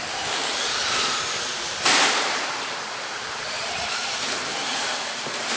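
Radio-controlled truck driving on a dirt track, heard as a steady noisy rush over the hall's background noise. A brief, sharp loud burst of noise comes about two seconds in.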